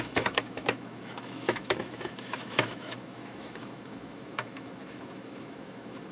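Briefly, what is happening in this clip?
Scattered light clicks and taps from small tools and parts being handled while surface-mount push-button switches are soldered onto a circuit board.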